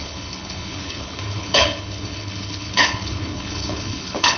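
Oil sizzling faintly in a kadhai while stuffed bitter gourds are lifted out with a metal utensil, which clinks sharply three times, roughly a second and a quarter apart.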